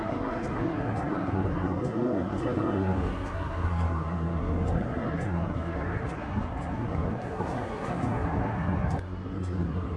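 Steady rumble of road traffic passing close by, with a faint regular ticking about twice a second over it.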